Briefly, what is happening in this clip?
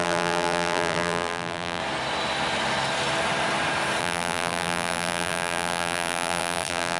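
Corn silage harvest machinery running: a Claas Jaguar forage harvester chopping standing corn, with tractors pulling silage wagons alongside. It makes a loud, steady engine noise over a dense rushing hiss.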